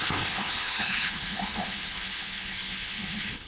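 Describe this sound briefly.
CNC plasma cutting torch hissing as it cuts sheet metal, in a series of short cuts.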